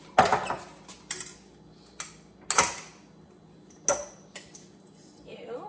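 Clinks and knocks of kitchen items being handled on a countertop, a glass jar and a spoon among them: about seven separate strikes, the loudest about half a second in.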